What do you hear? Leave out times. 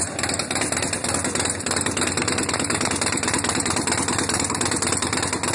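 2003 Harley-Davidson Night Train's Twin Cam 88B V-twin idling steadily through its short dual exhaust pipes.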